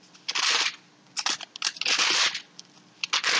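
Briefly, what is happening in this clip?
Pages of a Bible being turned by hand.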